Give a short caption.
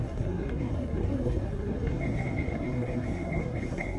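Wind buffeting a helmet-mounted camera while mountain bike tyres rumble over a dry dirt trail at speed, with a steady high-pitched buzz running through the noise.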